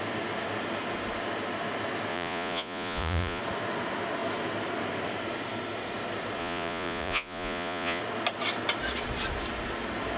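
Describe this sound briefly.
A cleaver knocks and taps on a wooden chopping board a few times as large prawns are cut open and handled.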